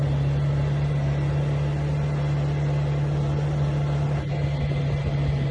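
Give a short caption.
ATV quad-bike engine running steadily while riding.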